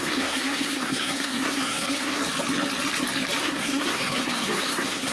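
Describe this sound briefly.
A thin stream of water pouring steadily into a filled inflatable paddling pool, with lighter splashing from a monkey swimming in it.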